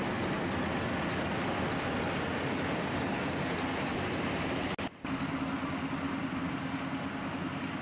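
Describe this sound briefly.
Yanmar AW82GV rice combine harvester running while cutting rice: a steady diesel engine drone with a held hum over a dense mechanical rush from its cutting and threshing works.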